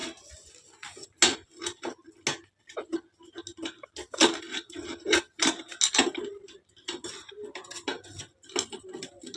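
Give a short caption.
Nuts being turned off the bolts of an electric water heater's heating-element flange by hand.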